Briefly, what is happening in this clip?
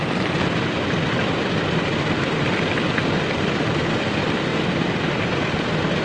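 Steady rushing of a waterfall, an even noise that holds the same level throughout.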